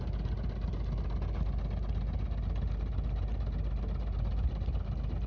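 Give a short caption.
Kramer 850 compact wheel loader's diesel engine running steadily with a low hum while the bucket is held up and tipped.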